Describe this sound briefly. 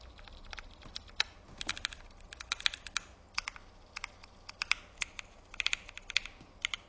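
Keystrokes on a Typemaster 180 mechanical keyboard fitted with lubed C3 Equalz Tangerine v2 linear switches, a brushed stainless steel plate and GMK keycaps. The clacks come in quick runs with short pauses between them.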